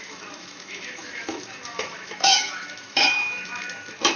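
Appam batter cooking in a nonstick appam pan on a gas burner, with a steady faint sizzle. Over it come three sharp metallic clanks of cookware, about two and a half, three and four seconds in, the middle one ringing briefly.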